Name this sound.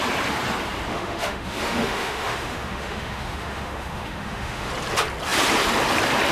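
waves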